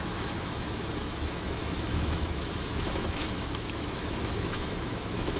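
Steady engine and tyre rumble heard inside the cabin of a vehicle cruising on an expressway, with a few faint clicks.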